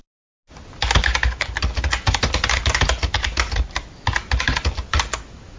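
A faint run of quick, irregular clicks and taps, several a second, starting about a second in and stopping just before the end.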